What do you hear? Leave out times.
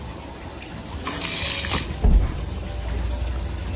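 A thin stream of cold spring water from a spout runs steadily onto wet stone.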